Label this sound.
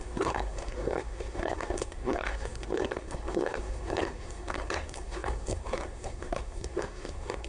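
biting crunch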